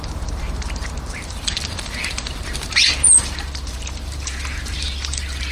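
Common starlings calling with scattered short clicks and chirps, and two loud calls about halfway through, the second a brief high whistle. A steady low hum lies underneath.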